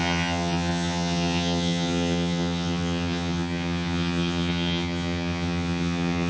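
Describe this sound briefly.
Dense motor-scooter and motorcycle traffic passing, a continuous steady drone of many small engines, with a few brief high-pitched tones over it.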